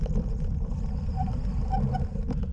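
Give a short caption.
Steady loud wind rumble on the microphone of a cyclocross bike being ridden, with many small clicks and rattles from the bike over rough ground.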